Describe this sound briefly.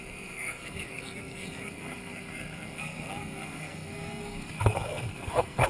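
An inflatable dive boat's engine running at speed, with a steady drone and the rush of wind and water around the hull.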